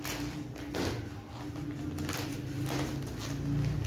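Plastic-wrapped clothing packs being handled and one lifted from a pile, the plastic rustling, with a sharp knock about a second in and a couple of lighter clicks later.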